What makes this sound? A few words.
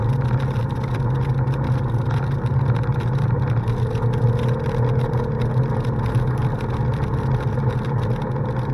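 UTV engine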